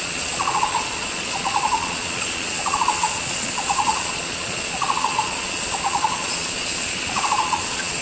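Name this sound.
owl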